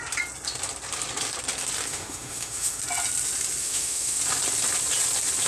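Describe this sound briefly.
Hot cooking oil sizzling steadily in a pan on the stove, with scattered sharp pops.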